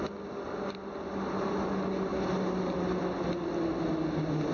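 Moscow Metro train pulling into the station, its steady whine falling slowly in pitch as it slows, over the rumble of the cars, with a few sharp knocks.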